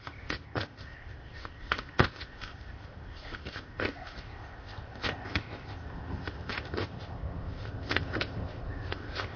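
A tarot deck being shuffled by hand: cards slipping and slapping together in irregular soft clicks.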